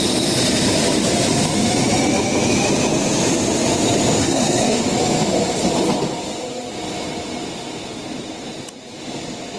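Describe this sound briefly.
Rome Metro MB100 electric train pulling out of the station: wheel and rail noise with rising electric motor whines as it gathers speed.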